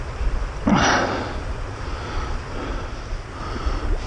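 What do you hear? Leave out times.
A person sniffing through the nose.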